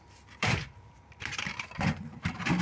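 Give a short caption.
Plastic DVD cases being handled and turned over: several sharp clicks, with stretches of scraping and rubbing in between.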